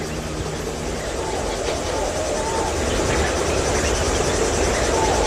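Crickets chirping steadily in a night ambience, a fast fine trill, with a few short gliding calls from another small animal scattered through it.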